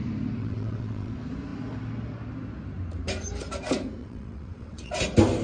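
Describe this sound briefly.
Outdoor traffic rumble, with the metal flap of a book-return drop box clattering as a book is pushed in.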